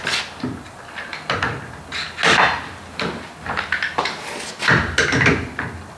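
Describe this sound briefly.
One-handed bar clamps being set and tightened onto aluminium rails on a plywood table.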